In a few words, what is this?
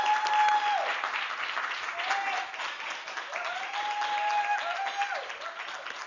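audience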